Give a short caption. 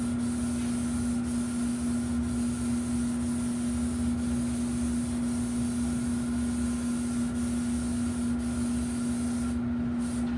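Electrostatic paint sprayer running as it sprays: a steady hum under a constant hiss of atomised paint.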